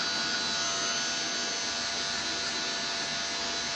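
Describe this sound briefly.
Cordless hair clipper (Wahl Magic Clip) running with a steady buzz as it is passed over short hair at the side of the head.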